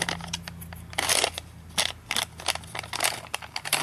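A small shiny candy packet crinkling in the fingers, a string of irregular crackles as it is gripped and pulled at to tear it open. The wrapper does not tear.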